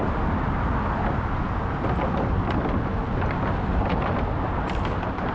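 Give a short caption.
Steady traffic noise and low wind rumble heard from a bicycle riding over a wooden-plank bridge walkway, with scattered clicks and rattles.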